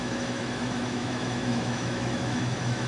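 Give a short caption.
A steady low machine hum with a faint hiss, unchanging throughout.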